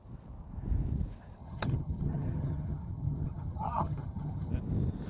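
A single sharp click of a wedge striking a golf ball on a short chip shot, about one and a half seconds in, over a low rumble of wind on the microphone. A man's short "Ah!" follows near the end.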